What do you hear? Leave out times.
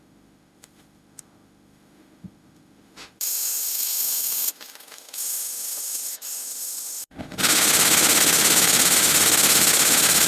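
Rusty steel needle-nose pliers being rubbed by hand against sandpaper to take off the rust.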